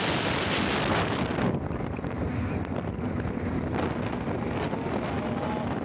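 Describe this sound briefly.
Wind buffeting the microphone on a moving motorcycle, with the bike's engine and road noise underneath.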